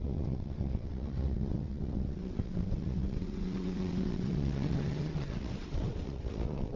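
Pickup truck engine under hard throttle as the truck churns through mud and water, the revs climbing a little and then dropping away about five and a half seconds in. Wind buffets the microphone.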